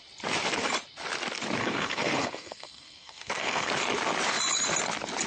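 Rustling handling noise in several irregular bursts, with a few light clicks and clinks, as from tent fabric and camping gear being moved around.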